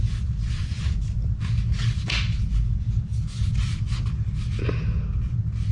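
Paper pages of a thick hand-drawn booklet rustling as they are handled and turned, with one sharp tap about two seconds in, over a steady low hum.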